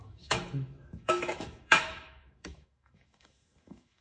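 A spirit level being handled and set down on a concrete subfloor: three sharp knocks, the last and loudest about two seconds in with a brief ring, then a light click.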